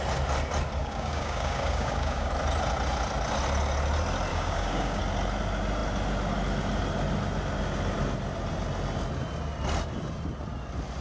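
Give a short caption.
Caterpillar 3406 inline-six turbo diesel of a heavy dump truck running steadily.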